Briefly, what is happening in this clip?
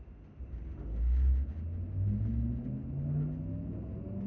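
Traction motors of a Class 334 Juniper electric multiple unit whining as the train accelerates.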